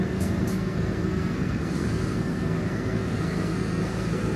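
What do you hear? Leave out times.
Heavy truck engine running steadily at a raised, even speed, as when a wrecker's engine drives its winches under load.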